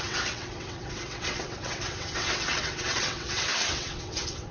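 Thin plastic packaging crinkling and rustling as a small bag is handled and opened by hand, in a run of quick crackles with one louder crackle about three and a half seconds in.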